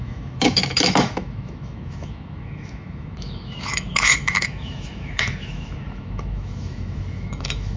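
A glass skincare cream jar being handled and its plastic screw lid twisted open. The sound comes as a few groups of sharp clicks and scrapes: the loudest about half a second in, another around three and a half seconds in, then single clicks later.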